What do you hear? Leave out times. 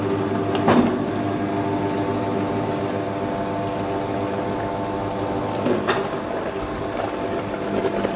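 Electric industrial coconut-milk and fruit press running steadily with a motor hum while it presses freshly grated coconut into coconut milk. A few brief knocks come now and then.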